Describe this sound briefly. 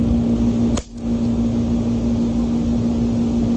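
Steady machine hum with one strong, even pitch over a low rumble.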